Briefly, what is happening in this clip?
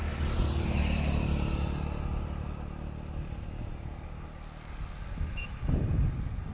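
Cars driving past on a road.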